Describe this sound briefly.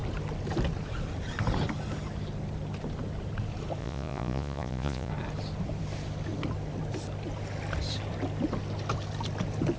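Sea-Doo Fish Pro 170 jet ski's Rotax three-cylinder engine idling with a steady low hum, under small waves slapping the hull, wind on the microphone and scattered knocks and splashes.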